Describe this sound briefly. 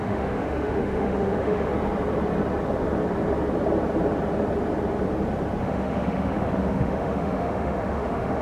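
IAR 330 Puma helicopter running while it hovers low: a steady turbine whine over a constant low rumble from the rotors.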